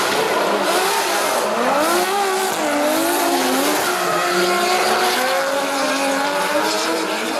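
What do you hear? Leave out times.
Two drift cars sliding in tandem, their engines held at high revs that swing up and down, with tyres squealing and hissing as they spin through the slide.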